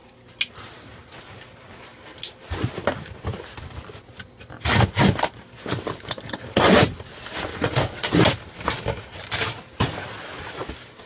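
Packing tape being torn open on a cardboard shipping box: a string of irregular scraping rips starting about two seconds in, loudest around the middle.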